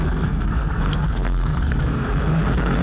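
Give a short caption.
Mitsubishi Lancer EX turbo rally car driven hard on gravel: the turbocharged four-cylinder engine runs loud and fairly steady under load over heavy road and wind noise.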